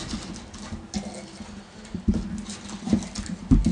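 Wrapped trading-card packs rustling and crinkling as they are handled and pulled out of a cardboard box, with a few soft knocks of the packs against the box and table, the loudest near the end.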